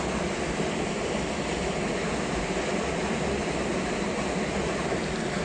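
Steady rushing noise of water running through a drain, even and unbroken.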